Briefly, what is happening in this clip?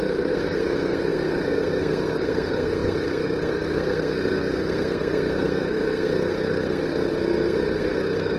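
A steady mechanical drone, like an engine running at idle, that holds level without change.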